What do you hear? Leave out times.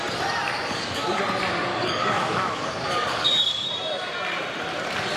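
Basketball game in a large gym: the ball bouncing on the hardwood court and sneakers giving short high squeaks a few times, over a steady hubbub of spectators and players talking that echoes in the hall.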